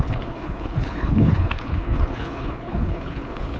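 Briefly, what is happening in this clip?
Wind buffeting a handlebar-mounted camera's microphone as a bicycle rolls downhill on a concrete path.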